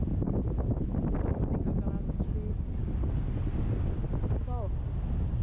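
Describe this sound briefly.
Wind buffeting the microphone, with a steady wash of ocean surf underneath.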